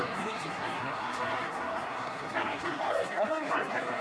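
Indistinct chatter of spectators' voices at a baseball game, with one or two voices standing out more clearly in the second half.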